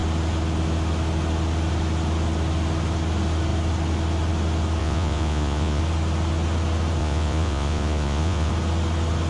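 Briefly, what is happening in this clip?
Single-engine light aircraft's piston engine and propeller running steadily in cruise, heard from inside the cabin: a strong, constant low hum with a few steady higher tones over an even rush of air.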